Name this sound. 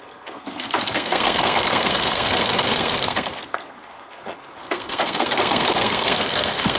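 sewing machine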